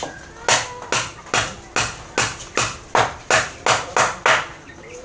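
A steady series of about eleven sharp knocks, two to three a second, like something being hammered or struck, stopping about a second before the end.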